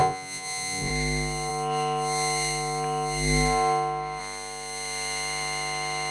Rue Megevand, Besançon, France - borne voiture - mairie
micro Elektrosluch 3+
Festival Bien urbain
Jérome Fino & Somaticae
5 June, 15:00